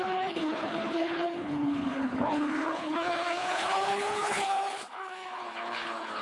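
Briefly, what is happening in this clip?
Porsche 911 GT3 rally cars' flat-six engines at full throttle on a rally stage, one car after another, the engine note climbing through the revs and dropping again and again as the cars shift gear and brake into corners.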